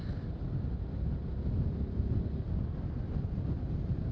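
Wind rushing steadily over the microphone of a moving motorcycle, with the Suzuki Gixxer's engine running underneath.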